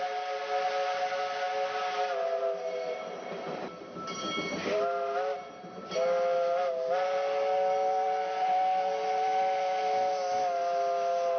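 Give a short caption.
Willamette #2, a geared Shay-type steam locomotive, working past with a noisy rush of exhaust and steam while a bell rings in steady strokes.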